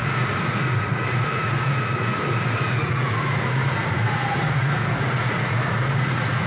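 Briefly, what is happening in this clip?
Goregrind album audio: a dense, steady noisy drone, like a jet or aircraft engine, under a low hum.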